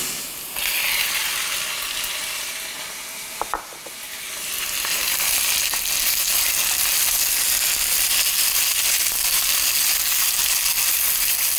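Diced onion frying in oil and butter in a pan, then beef stew meat cubes added and stirred with a silicone spatula: a steady sizzle that grows louder from about five seconds in, after a short knock just before.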